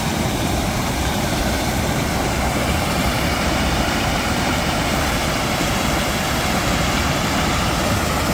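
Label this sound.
waterfall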